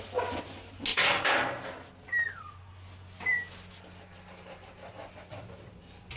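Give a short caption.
Sticks of firewood being handled and pushed into a barrel stove's firebox.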